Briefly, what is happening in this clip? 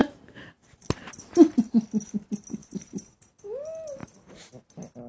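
Pomchi (Pomeranian–Chihuahua) puppy playing rough.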